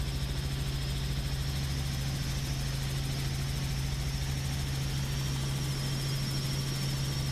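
Helicopter in flight, heard from inside the cabin: the engine and rotor make a loud, steady drone with a constant low hum and a fast, even pulsing underneath.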